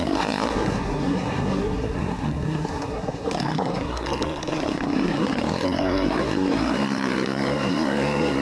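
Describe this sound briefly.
Kawasaki KX450F's single-cylinder four-stroke engine revving up and dropping back again and again as the bike accelerates, shifts and rolls off for corners on a motocross track, heard from on the bike itself.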